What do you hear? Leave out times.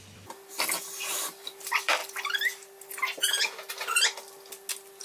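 Kitchen tap running.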